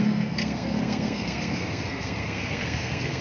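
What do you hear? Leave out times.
Motor vehicle engine noise from road traffic.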